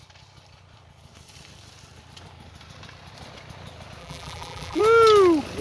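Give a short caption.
Dirt bike engine coming downhill toward the listener, its low running note growing steadily louder.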